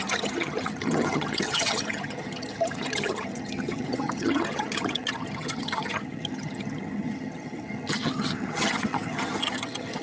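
Water splashing and trickling around a kayak, in irregular bursts as the paddle dips and drips.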